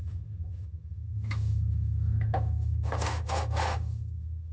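Combination wrench turning and breaking loose a 17 mm oil pan drain bolt: metal scraping and clicking, with a dense cluster of clicks and scrapes about three seconds in, over a steady low hum.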